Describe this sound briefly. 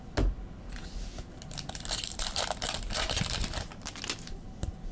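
Trading card pack wrappers being torn open and crinkled, in two spells of tearing and crackling, with small clicks of cards being handled in between.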